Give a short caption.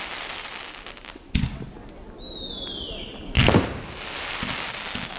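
Fireworks display.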